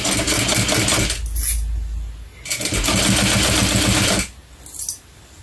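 Juki sewing machine stitching in two short runs: it stops about a second in, then runs again for about two seconds, basting two layers of fabric together along the edge.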